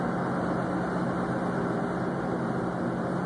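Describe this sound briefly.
Tugboat's diesel engine running steadily under way.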